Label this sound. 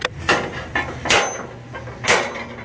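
steel beams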